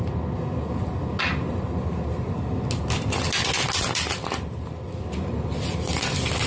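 A deck of tarot cards being riffle-shuffled by hand. There is a tap about one and a half seconds in, then a rapid flutter of riffling cards around three and a half seconds in, and a shorter flutter near the end as the cards are bridged back together.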